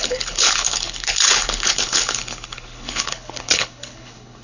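Silver foil wrapper of a Topps Chrome trading-card pack crinkling and tearing as it is ripped open by hand. The crackle is loudest about one and a half seconds in and dies down after about three seconds, with one sharp click near the end.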